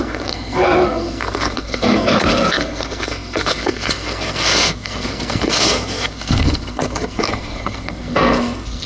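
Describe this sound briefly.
Cardboard box being handled and opened by hand: irregular rustling and scraping of the card, with a few sharp clicks.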